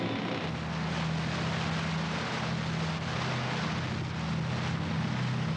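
Sea rescue cruiser running at speed through choppy water: a steady engine drone under a loud rush of wind and water. This begins with a sound cut less than a second in.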